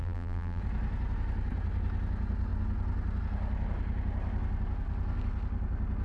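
Yamaha Ténéré 700's 689 cc parallel-twin engine running at low revs as the motorcycle rolls slowly at walking pace, a steady low burble that drops away near the end.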